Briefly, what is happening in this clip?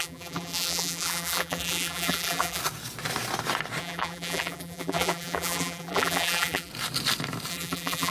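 A paper cup being torn apart by hand: irregular rips, with crinkling and small crackles as the torn paper is pulled and handled.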